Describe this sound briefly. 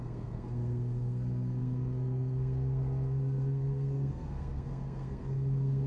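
Mazda RX-8's twin-rotor Wankel rotary engine heard from inside the cabin, pulling hard in several bursts of throttle whose pitch climbs slowly, each cut off by a sudden lift.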